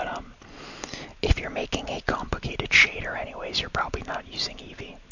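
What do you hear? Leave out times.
A man whispering close to the microphone in continuous, unvoiced speech, with many small clicks between the words.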